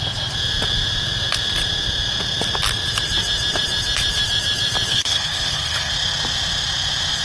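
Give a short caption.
Insects chirring steadily in a high, finely pulsing drone, broken by a few sharp clicks and knocks.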